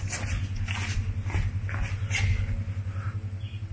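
A steady low hum runs throughout, with scattered soft clicks and knocks over it.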